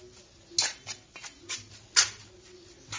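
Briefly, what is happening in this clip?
A metal spoon stirring dry flour in a steel bowl: soft irregular scraping and rustling strokes, with a few sharper clicks as the spoon knocks the bowl.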